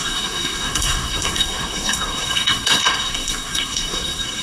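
Meat sizzling quietly in a tabletop electric grill pot while chopsticks turn it, with light clicks of the chopsticks against the pan. A single sharp clink of tableware about three seconds in.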